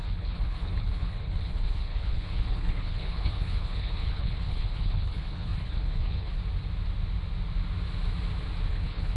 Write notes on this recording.
On the coast, Sound of the waves